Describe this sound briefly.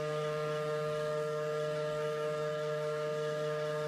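Renfert Silent powerCAM EC dental extractor running its filter vibration-cleaning cycle at switch-on.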